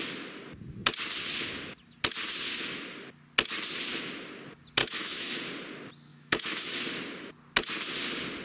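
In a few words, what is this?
rifle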